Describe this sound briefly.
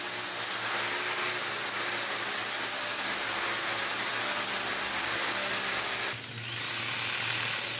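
Electric hand drill running steadily, drilling into a concrete ceiling for an anchor fastener hole. A low hum comes first.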